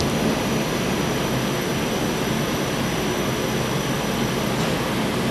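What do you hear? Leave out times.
Kone EcoDisc machine-room-less elevator car running in its shaft, heard from inside the cab as a steady running hum and rush of air.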